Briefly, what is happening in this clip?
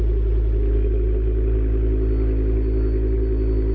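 Ford Focus ST225's turbocharged 2.5-litre five-cylinder engine idling steadily through a 3-inch downpipe with the catalytic converter removed (decat). The exhaust note is low and even, with no revs.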